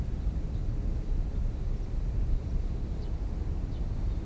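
Wind buffeting the camera microphone: a steady, uneven low rumble.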